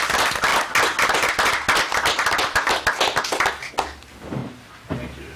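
Audience applauding, many hands clapping, dying away about four seconds in and leaving faint voices.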